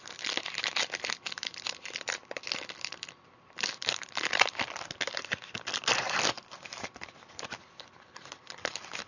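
Foil Pokémon XY booster pack wrapper being torn open and crinkled by hand, in two long bursts of crackling with a short pause between, then softer, scattered crinkling near the end.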